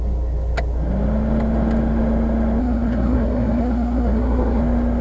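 Off-road vehicle's engine idling steadily as it waits at the edge of a ford. Just under a second in there is a sharp click, and right after it a whine starts, rises briefly in pitch, then holds one steady tone over the idle.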